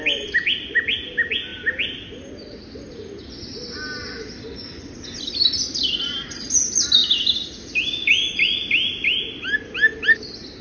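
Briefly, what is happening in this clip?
Songbirds singing: assorted chirps and fast trills of rapidly repeated notes.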